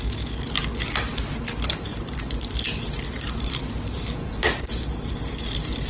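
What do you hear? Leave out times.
Dried masking fluid being peeled and rubbed off watercolour paper with the fingertips: faint rubbery tearing and crackling, with many irregular sharp little ticks.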